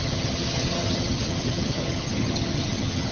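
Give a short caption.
Steady hiss and low rumble from a gas stovetop, where meat is frying in its own juices in a pan over a lit burner.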